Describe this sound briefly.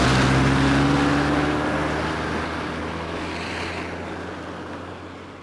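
A van driving past.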